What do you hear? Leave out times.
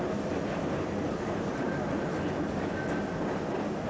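R-68 subway train running at speed on steel track, a loud steady rumble of wheels and running gear heard from inside the front car, with a few sharp clicks along the way.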